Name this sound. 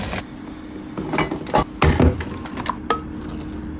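spoon and bowl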